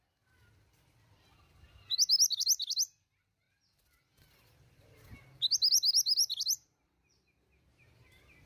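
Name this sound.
songbird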